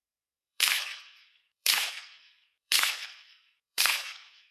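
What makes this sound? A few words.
rifle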